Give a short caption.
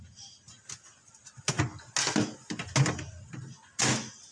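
Dishwasher drain filter, a green plastic cylinder with its mesh plate, being fitted back into the sump of a stainless steel tub.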